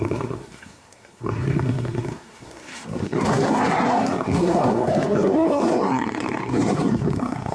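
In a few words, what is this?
lion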